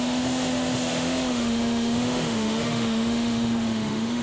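Modified pulling tractor's engine running flat out under full load as it drags the weight sledge, its pitch high and steady with only slight wavers.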